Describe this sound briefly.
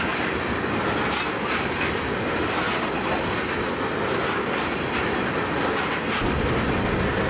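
Tank cars of a freight train rolling past: a steady clatter of wheels over the rail joints, with high wheel squeal coming and going.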